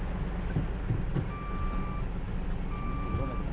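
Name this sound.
truck reversing alarm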